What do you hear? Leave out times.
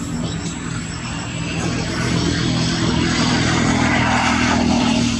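Engine drone of a passing motor vehicle or aircraft.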